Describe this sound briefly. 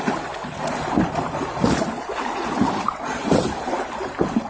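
Pool water splashing and sloshing as a person swims and wades through a frame pool, with irregular sharp splashes over a steady wash of moving water.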